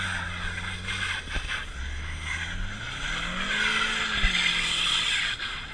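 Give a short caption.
Hyundai sedan's engine revving up and falling back again and again, over a steady hiss of tyres spinning and sliding on packed snow and ice and throwing up snow.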